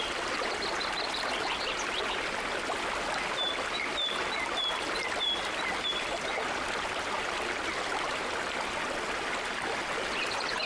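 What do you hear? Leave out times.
Woodland stream running steadily over rocks.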